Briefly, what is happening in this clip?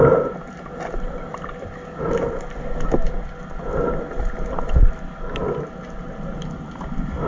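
Muffled underwater water sounds around a diving spearfisher.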